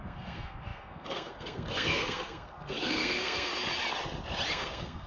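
Electric RC monster truck's motor and drivetrain whining, rising in pitch as it speeds up, twice, with a held high whine in between.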